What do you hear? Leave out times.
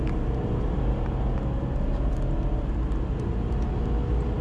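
Diesel car accelerating hard from a standstill, heard from inside the cabin. The engine note rises again and again as the automatic gearbox shifts up through the gears.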